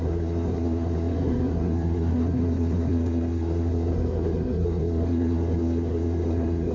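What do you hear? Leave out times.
Rolls-Royce BR715 turbofan of a Boeing 717-200, heard inside the cabin right beside the rear-mounted engine, running steadily in flight: a loud, constant drone with a deep hum and several held tones over a rush of air.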